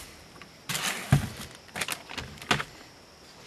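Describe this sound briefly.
Camp cooking gear handled at a car trunk: a long series of separate clinks, knocks and rattles as pots and stove parts are taken out and set down.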